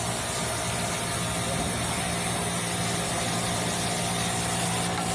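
Yamato industrial sewing head on an automatic tubular bottom-hemming machine running at a steady speed, stitching a T-shirt hem with a steady mechanical hum. The hum stops at the very end.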